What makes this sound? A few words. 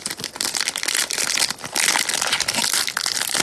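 card pack wrapper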